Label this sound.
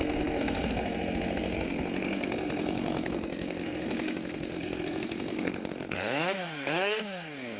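chainsaw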